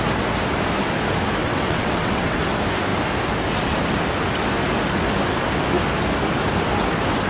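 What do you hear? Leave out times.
Heavy rain falling steadily, an even hiss of rain on water and concrete.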